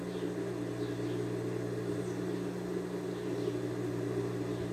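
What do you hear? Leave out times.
Steady low mechanical hum from an appliance running in the room, under the soft sliding of a dry electric iron over cotton fabric.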